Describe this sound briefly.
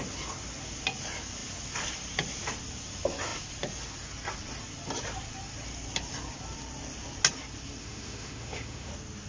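Wooden spatula stirring chopped sponge gourd and scrambled egg in a pan: irregular scrapes and knocks of the spatula against the pan, over a steady low hiss.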